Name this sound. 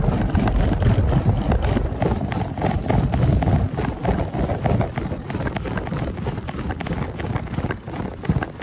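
handling noise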